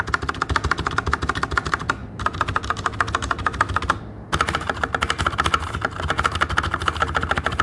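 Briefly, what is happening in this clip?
Fast touch-typing on a Royal Kludge RK100 96% mechanical keyboard with lubed tactile switches: a dense, continuous run of key clacks, broken by a few brief pauses.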